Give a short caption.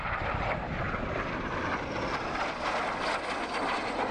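Jet engines of two aircraft flying past in formation.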